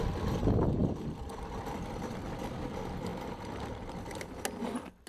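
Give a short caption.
Go-kart with its engine dead, coasting fast downhill on asphalt: a steady rumble and rattle from the hard wheels and frame.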